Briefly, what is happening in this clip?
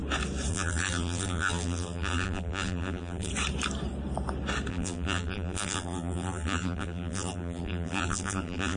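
Close-miked chewing of charcoal.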